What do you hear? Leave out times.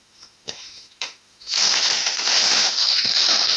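Leaves and twigs of an orange tree rustling and brushing as they are pushed aside.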